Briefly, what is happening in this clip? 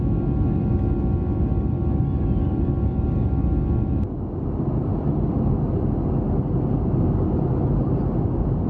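Airbus A320's jet engines running, heard inside the cabin beside the wing.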